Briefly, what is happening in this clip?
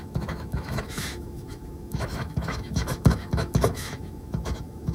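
Lamy 2000 fountain pen with a medium nib writing on dotted paper: faint, irregular scratching and small ticks as the nib forms the letters.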